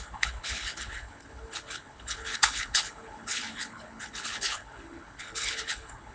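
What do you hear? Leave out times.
A small plastic Ivy Cube twisty puzzle being turned by hand: a string of short, irregular scraping clicks as its curved pieces slide past each other.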